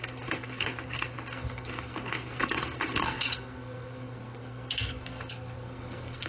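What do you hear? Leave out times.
Small metallic clicks and clatter of a screwdriver and loose screws as an amplifier circuit board is unscrewed.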